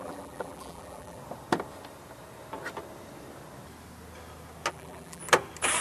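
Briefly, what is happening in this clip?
A few sharp clicks and knocks of parts and tools.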